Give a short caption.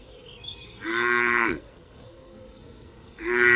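Cattle mooing.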